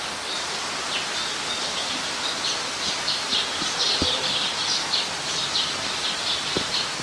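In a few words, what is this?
bird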